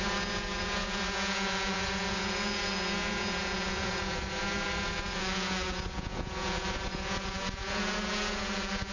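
DJI drone's motors and propellers whining in flight, a steady stack of tones whose pitch shifts and partly drops away around the middle as the drone manoeuvres, with wind rushing over the microphone.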